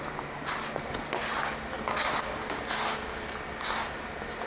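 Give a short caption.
Large sheet of vinyl car-wrap film and its paper backing rustling and crackling in short, irregular bursts as it is handled against a car door, over a faint steady hum.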